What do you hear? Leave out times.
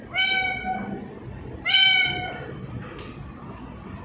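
Tortoiseshell kitten meowing.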